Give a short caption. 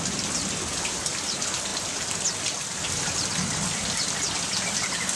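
Steady rain falling, with many small, sharp drop impacts over an even hiss: a rain-sound recording played as 'therapy' to calm cage birds and prompt them to sing.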